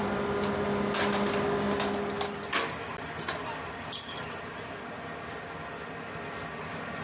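Light metallic clinks and clicks of cast aluminium brake-shoe castings being handled, over a steady low machine hum that stops about two and a half seconds in. After that come scattered sharper clinks.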